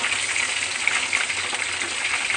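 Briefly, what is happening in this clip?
Chicken pieces deep-frying in a wok of hot oil, a steady hissing sizzle.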